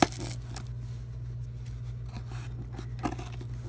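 Cardboard shipping box being worked open with scissors: a loud tearing sound right at the start, then quieter scrapes and crinkles of cardboard and tape, over a steady low hum.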